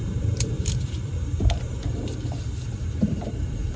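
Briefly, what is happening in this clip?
A steady low hum with a few light, sharp metallic clicks and taps from hand work on the engine's valvetrain, spaced irregularly.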